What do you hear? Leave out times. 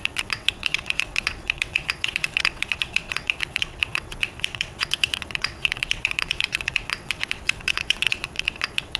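Fast, continuous typing on a Geonworks Frog mechanical keyboard with lubed Owlab London Fog linear switches in an aluminum plate and CRP Desko keycaps.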